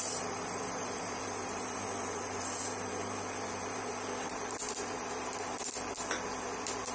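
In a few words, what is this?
masher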